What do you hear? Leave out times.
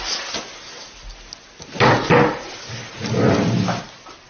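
Handling noise: a backpack and the camera being moved about, fabric rustling and rubbing.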